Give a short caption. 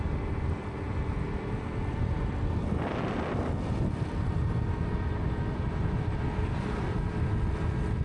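Steady vehicle engine and road noise with a constant low hum.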